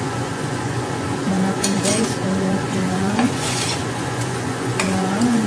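A metal spoon stirring chicken feet in a sticky sauce in a pot, scraping and clinking against the pot several times over a steady low sizzle.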